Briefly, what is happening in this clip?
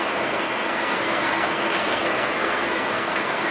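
English Electric Class 37 diesel locomotive standing with its engine idling steadily, a faint high steady tone over the engine note.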